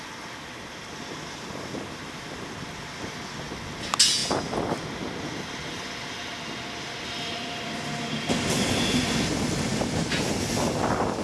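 Train running on the adjacent tracks with a steady rumble that grows clearly louder about eight seconds in. A short high metallic squeal comes about three and a half seconds in.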